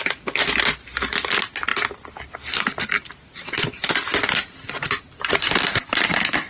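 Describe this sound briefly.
Plastic and foam packaging crinkling and rustling as it is unwrapped by hand, in irregular bursts with a couple of short pauses.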